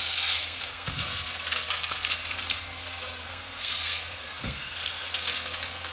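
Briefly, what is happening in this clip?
A machine hums steadily.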